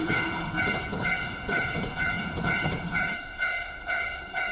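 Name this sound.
railroad crossing bell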